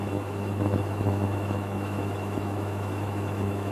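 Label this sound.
hum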